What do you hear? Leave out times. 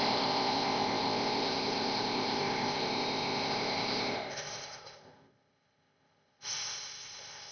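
An air compressor runs steadily.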